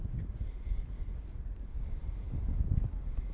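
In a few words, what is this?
wind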